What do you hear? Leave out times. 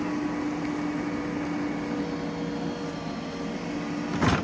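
JCB 3DX backhoe loader's diesel engine running steadily under digging load while the backhoe works a trench, its pitch shifting slightly.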